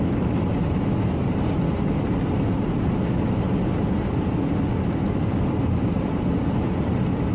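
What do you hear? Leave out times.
Car travelling at steady highway speed: constant tyre and road noise with the engine running underneath, heaviest in the low end and unchanging throughout.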